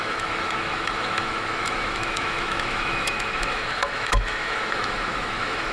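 Simson S51 moped's single-cylinder two-stroke engine running steadily under way, with scattered small ticks. Two sharp knocks come about three and a half seconds in, half a second apart, and the second is the louder.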